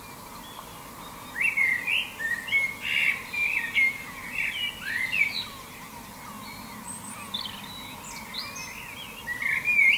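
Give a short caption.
Dawn chorus birdsong.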